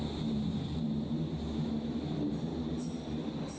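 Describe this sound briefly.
Berlin U-Bahn type IK small-profile electric train starting to pull out of an underground station: a steady high whine.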